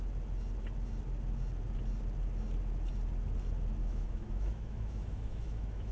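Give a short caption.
Truck engine and tyre rumble heard from inside the cab while driving, a steady low drone whose deepest part shifts in strength a couple of times.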